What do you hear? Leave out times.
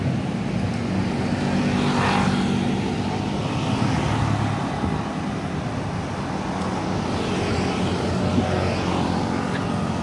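City street traffic: motor scooters and cars driving past, a steady engine drone with several louder pass-bys.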